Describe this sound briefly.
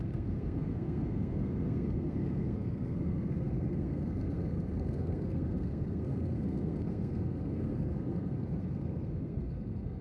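Cabin noise of an Airbus A320 with CFM56-5B engines on its landing rollout: a loud rumble of engines and wheels on the runway, strongest early on and easing as the aircraft slows.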